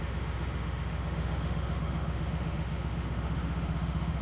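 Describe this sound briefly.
1969 Chevrolet pickup's engine idling steadily with an even low rumble.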